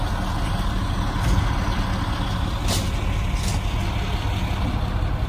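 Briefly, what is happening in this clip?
Military cargo truck's diesel engine idling with a steady low rumble.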